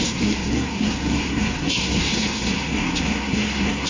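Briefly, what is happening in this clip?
Thermite welding powder being poured back and forth between two steel pans to mix it.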